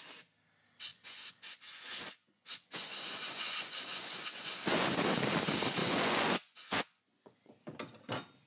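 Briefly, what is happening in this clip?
Compressed air hissing in blasts, blowing metal shavings off a thread-repair tap.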